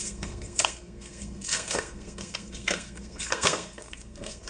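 Plastic blister packaging and its cardboard backing card being pulled apart and handled, with irregular crinkles and sharp plastic clicks.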